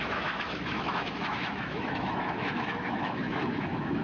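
Steady jet engine noise from a formation of Aermacchi MB-339 jets flying past overhead.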